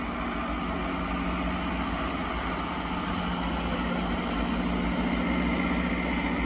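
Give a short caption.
Heavy-haulage diesel tractor units and a multi-axle transporter trailer running slowly past, a steady low engine drone with tyre rumble. The engine note shifts in pitch now and then as the vehicles pass.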